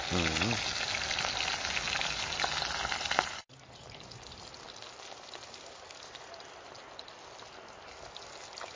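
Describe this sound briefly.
Fish frying in hot oil in a cast-iron pot over a wood fire: a steady sizzle with fine crackles.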